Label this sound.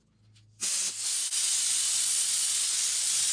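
air hose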